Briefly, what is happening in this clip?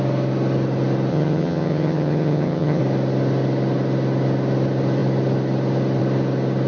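Cirrus SR20 single-engine piston aircraft's engine and propeller running at a steady drone, with slight shifts in pitch a couple of times.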